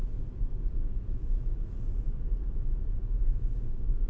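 Steady low rumble of a Volvo XC40 B5's turbocharged four-cylinder engine idling, heard from inside the cabin.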